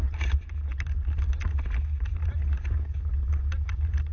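Horse-drawn marathon carriage rolling over grass at speed: a heavy, steady low rumble with irregular rattling clatter, heard close up from a camera mounted on the carriage's rear step.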